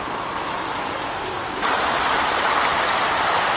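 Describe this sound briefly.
Steady rushing of a shallow stream flowing over rocks.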